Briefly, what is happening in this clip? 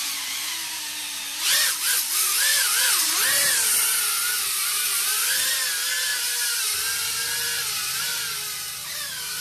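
Happymodel Mobula 6 micro whoop's brushless motors and ducted propellers whining in flight, the pitch wavering up and down with the throttle.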